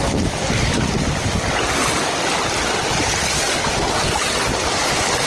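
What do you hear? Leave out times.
Shallow river water rushing and splashing as someone wades across it, with wind buffeting the microphone in irregular low gusts.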